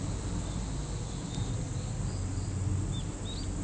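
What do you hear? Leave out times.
Outdoor ambience: a steady high insect drone over a low rumble.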